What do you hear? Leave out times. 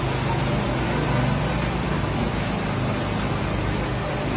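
Small engine of construction equipment running steadily with a low, even drone.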